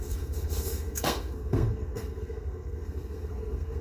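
Two sharp knocks about half a second apart, then a fainter one, as a glass seasoning jar is tapped and shaken over a plate of flour, against a low steady hum.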